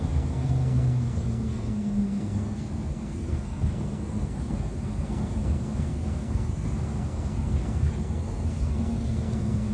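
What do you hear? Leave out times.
LVS-86K articulated tram running between stops, heard from on board: a steady low rumble of wheels and running gear on the rails.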